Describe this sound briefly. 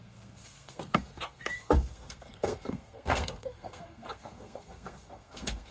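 Chickens clucking inside a wooden coop.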